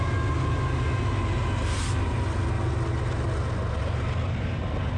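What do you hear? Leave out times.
Diesel freight train passing close.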